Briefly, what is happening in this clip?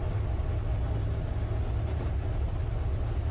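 Steady low drone of an International semi-truck's MaxxForce 13 diesel engine cruising at highway speed, heard inside the cab with road and tyre noise.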